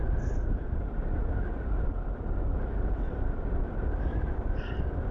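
Motorcycle riding at a steady speed: engine running under a steady rumble of wind on the microphone, with a steady high whine.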